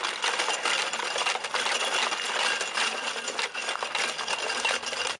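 Rapid, dense clattering of a robot's rotating four-spoked metal wheel-legs striking loose gravel, over a faint steady whine from its small electric drive motors. It stops abruptly shortly before the end.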